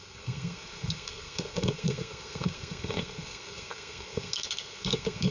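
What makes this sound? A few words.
hand tool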